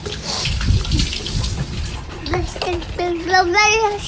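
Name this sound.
child voice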